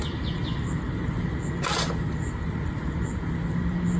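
A metal spade digging garden soil: one sharp clink with a short ring about two seconds in, as the blade strikes something hard in the ground. A few brief bird chirps sound near the start over a low steady hum.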